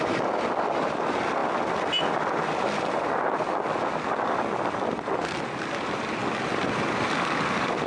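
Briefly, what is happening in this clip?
Riding noise on a Yamaha Enticer 125 motorcycle moving through city traffic: a steady rush of wind over the microphone mixed with the running engine.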